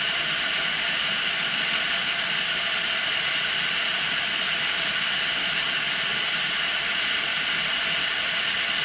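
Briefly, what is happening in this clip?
Steady rushing hiss of a tall, narrow waterfall pouring onto rocks.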